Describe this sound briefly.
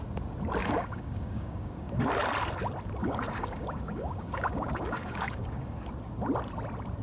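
Mud volcano vent erupting.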